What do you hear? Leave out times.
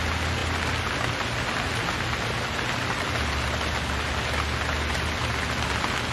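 Steady rain falling on dense leafy foliage: an even, unbroken hiss that neither builds nor eases.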